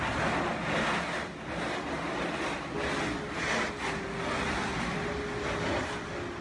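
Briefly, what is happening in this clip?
Erupting lava fissures on Kilauea roaring: a loud, steady rush of noise broken by repeated sharp bursts of gas and spatter.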